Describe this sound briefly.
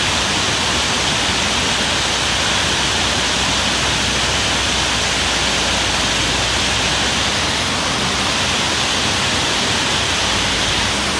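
Water spilling over a low concrete weir into a river pool: a steady, even rushing noise.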